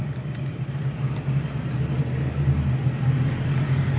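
Steady low hum over a rumbling background noise, growing a little louder toward the end.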